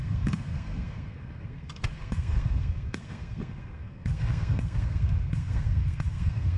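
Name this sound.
fireworks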